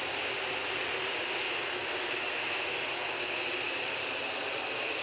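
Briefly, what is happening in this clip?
Boeing 737 airliner's twin jet engines passing low overhead: a loud, steady jet roar with no breaks.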